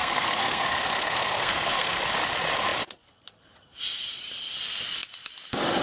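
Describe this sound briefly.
Gas blowtorch burning with a steady hiss as it heats brass bushes to soft-solder a drive key into them, in several stretches broken by short pauses.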